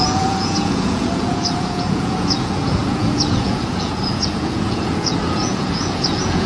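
Small birds chirping, short high chirps repeating every half second to a second, over steady open-air background noise.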